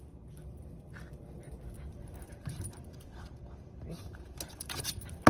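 A Cavalier King Charles spaniel scampers about on a lawn during a game of fetch, with light jingling and scuffling. Near the end there is one loud, sharp knock.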